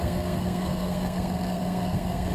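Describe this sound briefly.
Motorcycle engine running steadily at cruising speed over a constant rush of wind.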